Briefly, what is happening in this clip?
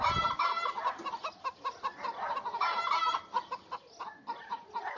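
Bantam chickens clucking repeatedly in short calls.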